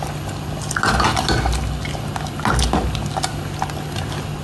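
A metal ladle stirring a curry in a metal pot, clinking lightly against the pot several times, most sharply about a second in and again near three seconds.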